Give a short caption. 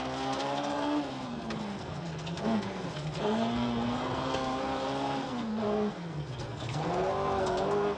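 Ford Escort RS 2000's Cosworth BDA twin-cam four-cylinder rally engine heard from inside the car, revving up through the gears and falling back again and again as the driver lifts and brakes for corners. Gravel and road noise run underneath.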